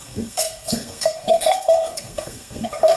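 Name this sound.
spoon and mug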